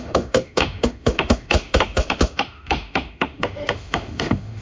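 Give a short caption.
Kitchen knife chopping button mushrooms on a bamboo cutting board.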